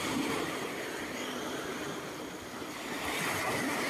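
Small sea waves washing over a pebbly shore: a steady rush of water that swells once about three seconds in.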